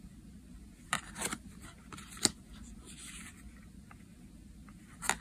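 Thick laminated tarot cards handled and laid one on another: a few soft taps and slides, two close together near the end, over faint room hiss.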